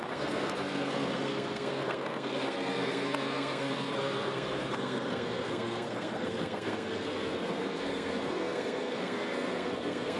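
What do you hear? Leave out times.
Engine of a vehicle towing a boat on a rope across snow, running steadily under load, its pitch stepping up and down a few times, over a steady rushing hiss.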